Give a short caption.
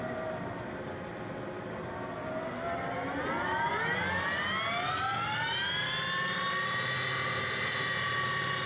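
Clausing Colchester 12VS variable-speed engine lathe running with a steady gear whine.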